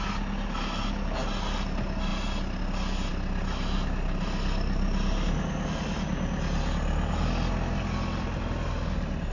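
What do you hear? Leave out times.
Backhoe loader's diesel engine running as it manoeuvres off the low-loader's ramp.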